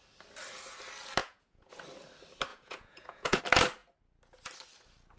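A paper trimmer cutting through a printed paper page: a rasping slice of about a second, then several clicks and a couple of sharp knocks, and another quieter rasping stretch near the end.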